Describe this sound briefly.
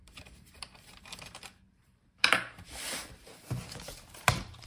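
Small precision screwdriver clicking and scraping on the bottom-case screws of a laptop's metal cover: irregular light clicks and taps with short pauses.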